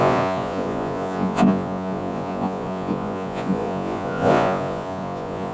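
A wooden hive frame is worked out of a nuc box with a metal hive tool: two short scraping rustles, and one sharp crack or knock just under one and a half seconds in, the loudest sound. Honey bees buzz faintly throughout.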